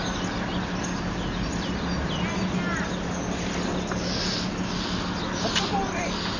montelparo, paesaggi umani, 2 maggio 2008, 11.19
Montelparo Province of Fermo, Italy